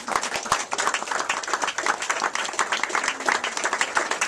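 A small gathering of people applauding, many hands clapping at once.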